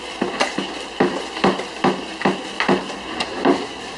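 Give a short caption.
Wire whisk beating thick icing in a plastic mixing bowl.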